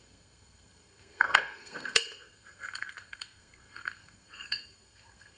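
Aluminium coffee maker parts being handled and taken apart: metal clinks and knocks, the loudest two about a second and a half and one and a half seconds in, then softer clinks and rubbing.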